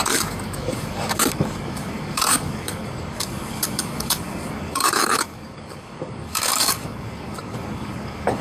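Broken brick pieces being picked up and knocked about: six short scrapes and clatters, the longest and loudest about five seconds in, over a steady low background hum.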